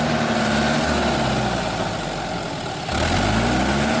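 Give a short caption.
Mahindra tractor's diesel engine revving up and down over and over, straining with a loaded trailer while its rear wheels are sunk in mud.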